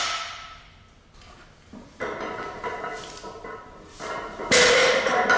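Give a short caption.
A loaded barbell with bumper plates being deadlifted for reps, heard as a dozen or so separate knocks and clanks of bar and plates, some sharp and ringing. Grunts and heavy breaths from the lifter come between them.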